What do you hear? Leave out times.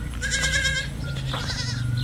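Goats bleating: three high, quavering calls, the last one the longest.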